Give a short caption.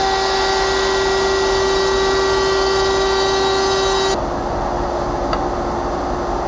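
Router in a router table running with a steady whine.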